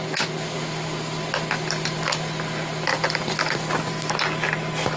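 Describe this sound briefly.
Irregular hard plastic clicks and knocks from a corgi's nose and paws working the lids and compartments of an Aikiou plastic puzzle feeder, with a couple of short scrapes.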